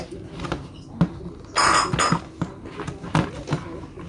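Scissors clicking and cardboard and plastic packaging rustling as the ties holding a toy doll in its box are cut: a few sharp clicks, with a short burst of rustling about two seconds in.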